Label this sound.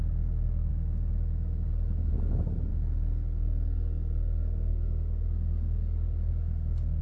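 UTV engine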